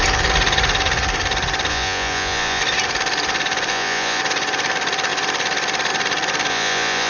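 Film projector running: a steady, fast mechanical clatter with a thin steady whine over it. A low rumble at the start dies away over the first two seconds.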